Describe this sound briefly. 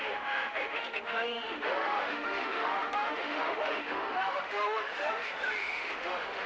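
CB radio receiver playing a crowded channel: a steady wash of static with several unintelligible voices talking over one another. Steady heterodyne whistles at different pitches come and go.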